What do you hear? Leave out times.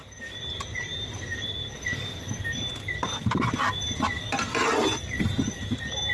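Night insects chirping in short, evenly repeated calls, with a few sharp clicks and knocks over them.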